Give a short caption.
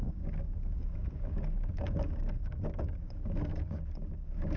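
Wind noise on the microphone and tyres running over a slushy, snow-covered road as a cargo bike is ridden, with many small knocks and rattles as the bike goes over bumps.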